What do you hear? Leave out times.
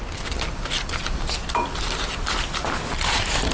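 Crisp butterhead lettuce leaves rustling and crinkling as they are handled and laid in a bowl, in a run of short, irregular strokes.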